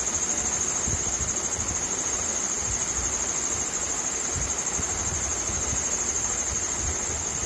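Steady background hiss with a constant high-pitched whine and a soft, uneven low rumble; no distinct pouring sound stands out.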